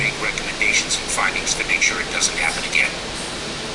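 Thin, tinny speech from a news broadcast played through a screen's small speakers, too indistinct for words to be made out. A single dull thump right at the start.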